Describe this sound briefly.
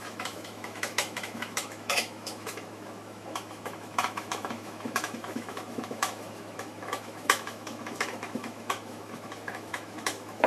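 Irregular light clicks and taps of a screwdriver and damp cloth working over the small plastic cooling fans of a PCP air compressor during cleaning.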